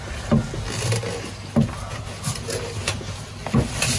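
Three dull knocks about a second or two apart, with faint rubbing between: a ceramic toilet pan being shifted and pushed into place against its pan connector.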